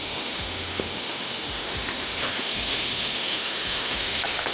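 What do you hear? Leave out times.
Chicken pieces sizzling steadily as they sear in oil in a nonstick frying pan, with a few sharp clicks of metal tongs against the pan as the pieces are turned.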